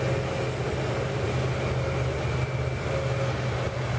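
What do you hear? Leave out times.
Boeing 747-400 freighter's four turbofan engines running at taxi power: a steady loud rumble with a thin whine that slowly falls in pitch.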